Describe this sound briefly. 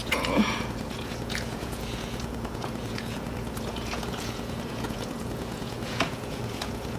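Eating sounds: chewing, with scattered small clicks and taps of a plastic fork and fingers on paper plates as grilled chicken is pulled apart, over a steady low hum.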